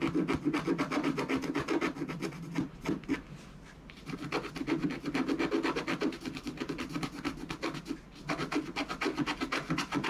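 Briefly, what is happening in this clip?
Wooden stylus scratching the black coating off a scratch-art sheet in quick, dense back-and-forth strokes, filling in an area.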